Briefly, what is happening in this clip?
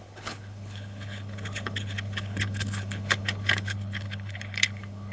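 Irregular small metallic clicks and ticks of a screwdriver working the screws and plastic trim of a steering-wheel cruise-control switch panel, over a low steady hum.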